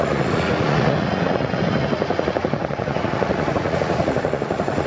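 Boeing Chinook tandem-rotor helicopter flying a display pass, its twin rotors making a loud, rapid, steady blade chop.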